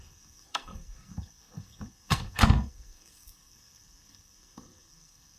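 Plastic knocks and clunks as a washing machine's drain hose is handled against a plastic bucket, with two louder thuds about two seconds in.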